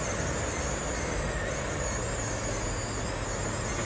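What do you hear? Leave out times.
Electric motor and gearbox of a scale RC crawler truck whining as it creeps up a steep dirt bank, the high wavering whine coming and going with the throttle, over steady background noise and a low hum.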